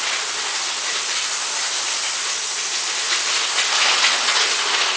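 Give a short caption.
Big Thunder Mountain Railroad mine-train coaster running along its track, under a steady rushing hiss from waterfall spray.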